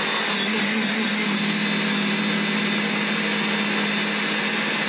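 Handheld stick-blender motor on a mini chopper bowl running steadily, grinding soaked quinoa and chia seeds into a sticky dough.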